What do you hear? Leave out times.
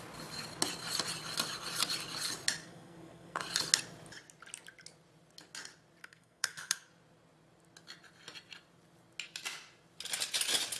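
Metal measuring spoon clinking and scraping against a small stainless steel cup as a soy sauce and syrup braising mix is stirred, in several separate clusters of clinks.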